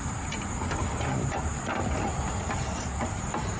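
A few scattered clicks and light knocks of a hand tool and hard plastic as the bolts are undone and the plastic engine cover of an old Toro 6.5 hp push mower is worked loose.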